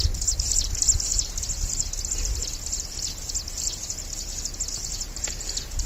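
Steady high insect chirring, with a low rumble underneath and a single faint click about five seconds in.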